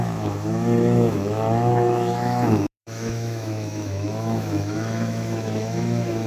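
An engine running steadily, its pitch rising and falling gently about once a second. The sound cuts out briefly about two and a half seconds in and then resumes.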